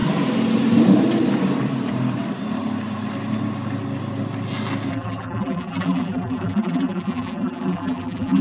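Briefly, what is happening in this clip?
Supercar engines idling and moving off at low speed.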